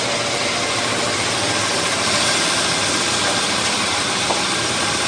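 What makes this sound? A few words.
polishing machine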